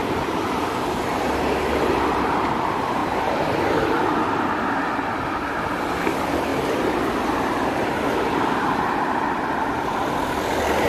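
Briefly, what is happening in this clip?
Road traffic: cars passing one after another on a town street, a steady wash of engine and tyre noise that swells and fades as each goes by.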